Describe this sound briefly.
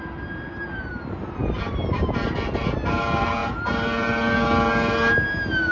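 Fire truck sirens wailing as the trucks drive past, several overlapping tones sweeping up and down over engine and road rumble.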